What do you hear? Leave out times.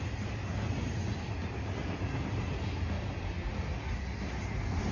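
Freight train hopper cars rolling past at close range: a steady rumble of steel wheels on the rails, with occasional clacks as the wheels cross rail joints.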